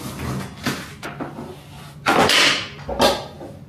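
A flat-packed mesh office chair's cardboard box being opened and its parts handled: a few light knocks and clunks, then a loud scrape a little over two seconds in and a shorter one about a second later.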